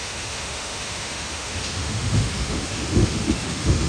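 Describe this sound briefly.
Heavy rain falling steadily on pavement and puddles. Thunder rumbles under it.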